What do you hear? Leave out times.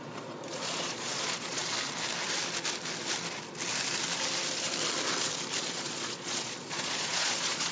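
Tissue paper crinkling and rustling as hands pull it aside inside a cardboard box.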